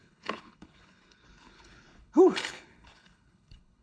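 Light rustling and a few small clicks from a plastic shift-console piece and its old cloth shift boot being handled and turned over. A short vocal sound from a person about two and a half seconds in is the loudest thing.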